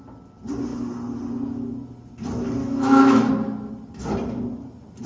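Failing blower motor of a Reznor gas unit heater humming under power but not starting, its stiff, seized-feeling bearings keeping it from spinning up. The hum swells and fades four times, loudest about two and a half seconds in, with a rushing scrape over it.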